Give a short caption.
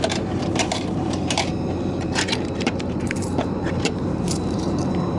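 Irregular light metallic clicks and jingling of coins being handled while paying at a food vending machine.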